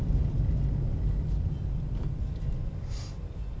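Low rumble of a car's engine and tyres heard from inside the cabin while driving, easing slightly as the car slows. A brief hiss about three seconds in.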